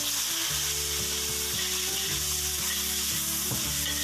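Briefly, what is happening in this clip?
Sliced shallots and tomatoes sizzling in hot oil in a wok, with a spatula stirring and scraping through them.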